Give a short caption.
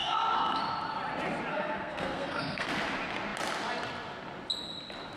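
Ball hockey in a gym: sticks clacking on the ball and the hard floor, echoing in the hall, with players shouting.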